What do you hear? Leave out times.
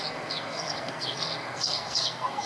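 BB 67400 diesel locomotive and its train running.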